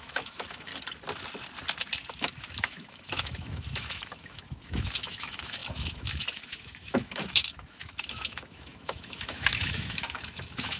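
Irregular clatter and knocks with a few dull low thumps, from fish and gear being handled in a small boat.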